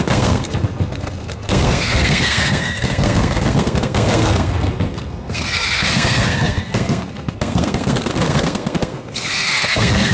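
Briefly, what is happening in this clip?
Mascletà: strings of masclets and firecrackers going off in a dense, very loud, rapid-fire barrage of bangs.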